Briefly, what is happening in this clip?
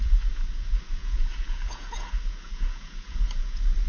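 Wind rumbling on the microphone over the flow of the river at the bank.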